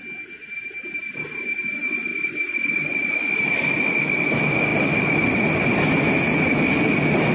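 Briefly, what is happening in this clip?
Metro train pulling out of the station.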